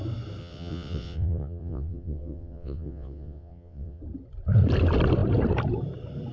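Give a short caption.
Scuba diver breathing through a regulator underwater.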